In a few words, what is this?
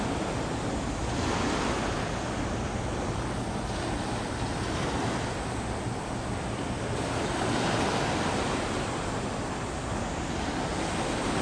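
wind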